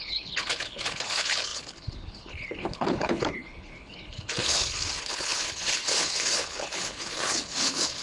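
Plastic protective wrap crinkling and rustling as a lawn mower's folded handle is unwrapped and raised, with a short loud clatter of the handle tubes about two and a half seconds in.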